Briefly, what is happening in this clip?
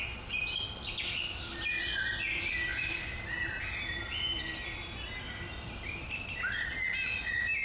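Woodland songbirds singing: many overlapping chirps and short sweeping notes from several birds, in busier spells.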